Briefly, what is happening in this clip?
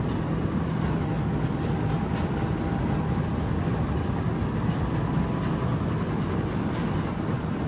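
Somboon Pattana rice combine harvester running steadily, a continuous heavy engine drone with a low hum and mechanical clatter.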